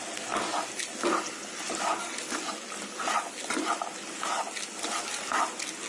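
A black plastic slotted spatula stirs and scrapes chopped okra around a pan, in irregular strokes about once a second. A faint sizzle of frying over low heat runs underneath.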